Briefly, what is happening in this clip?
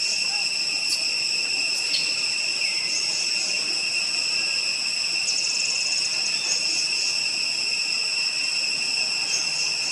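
Insects droning steadily at a high pitch, with a faster pulsing buzz that comes and goes and a few faint clicks.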